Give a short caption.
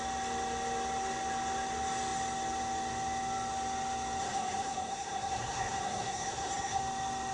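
Electric pottery wheel running at a steady speed, its motor giving a constant hum with a steady mid-pitched whine while a clay cup is thrown on it.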